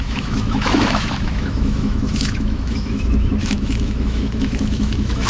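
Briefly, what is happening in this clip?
Water splashing and sloshing as a wet fishing net is hauled out of a shallow channel.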